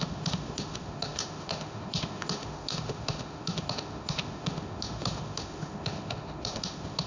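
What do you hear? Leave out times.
Typing on a laptop keyboard.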